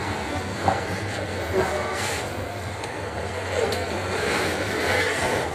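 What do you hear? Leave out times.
Loaded grain hopper wagons of a freight train rolling past close by: a steady rumble of steel wheels on rail, broken by irregular sharp clanks and knocks from the wagons.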